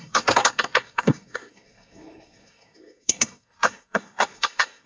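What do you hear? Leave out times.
Computer keyboard keys being pressed.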